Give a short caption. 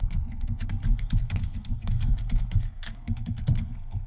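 Typing on a computer keyboard.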